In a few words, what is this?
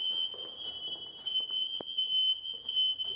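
smoke alarm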